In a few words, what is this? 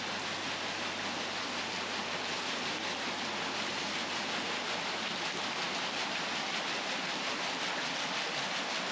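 waterfall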